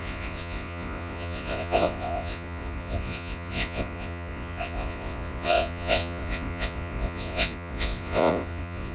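Spatula scraping thick, wet chickpea paste out of a plastic bowl into a pan: soft squishing with scattered light clicks and taps, the sharpest tap about five and a half seconds in.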